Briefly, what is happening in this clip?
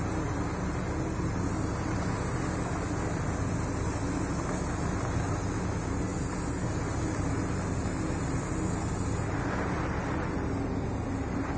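Oxy-fuel cutting torch hissing steadily as its flame and oxygen jet cut through a steel flat bar.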